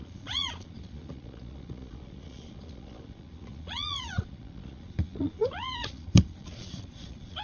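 A young kitten meowing four times, high-pitched short calls that each rise and fall in pitch, spaced one to three seconds apart. One sharp click, the loudest sound, comes between the third and fourth meows.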